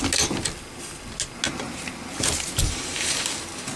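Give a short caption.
A small screwdriver unscrews the heatsink and fan screws on a laptop motherboard.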